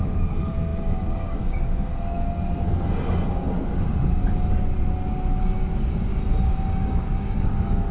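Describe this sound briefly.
Interior running noise of an E129 series electric train on freshly ground long rail.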